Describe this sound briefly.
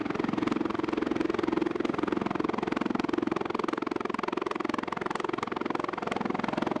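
Finnish Border Guard twin-turbine rescue helicopter hovering close by while it winches a rescue swimmer. The rotor beat and engine sound stay loud and steady.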